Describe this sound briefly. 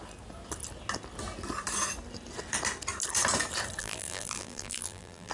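Close-miked clinks and scrapes on ceramic plates as masala Maggi noodles are gathered up by hand, in scattered clusters of short, sharp knocks.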